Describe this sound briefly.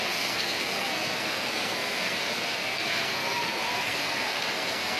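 Muddy floodwater of a swollen river rushing past, a steady unbroken noise of fast turbulent water.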